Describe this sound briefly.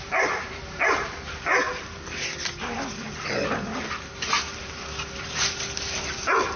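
A dog barking in play.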